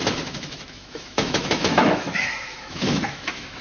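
Rapid knocking and rattling at a wooden paned window as it is banged on and pushed open, in quick bursts of sharp clicks and knocks.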